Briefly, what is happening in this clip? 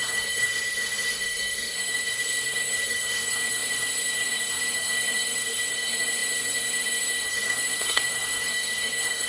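Maslow CNC's right chain gearmotor running steadily as it winds the roller chain to its calibration length: a steady high-pitched whine with a lower hum underneath and a few faint clicks from the chain.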